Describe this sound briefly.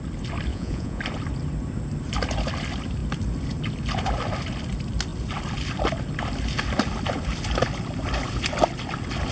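Hands sloshing and splashing in shallow water among wet grass, with irregular splashes and rustles. A steady low rumble runs underneath.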